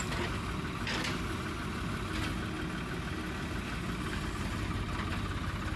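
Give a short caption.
Diesel engines of a JCB backhoe loader and a farm tractor running steadily, with scattered sharp knocks and clatter.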